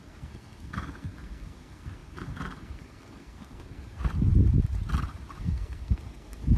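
Hoofbeats of a ridden horse trotting on a sand arena, soft dull thuds that are faint at first and grow louder about three and a half seconds in.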